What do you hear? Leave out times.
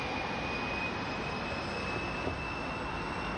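Steady city noise, a constant rushing hiss.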